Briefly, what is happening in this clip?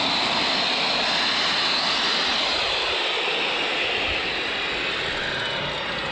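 Bosch corded circular saw running with no load, its blade spinning free so the saw's exhaust blows sawdust off the shingles. It runs at a steady pitch.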